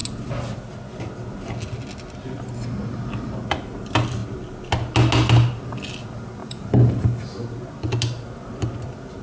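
Small brass lock parts and metal tweezers clicking and tapping against a plastic pin tray while a lock cylinder is disassembled: scattered light clicks, with a quick run of louder ones in the middle.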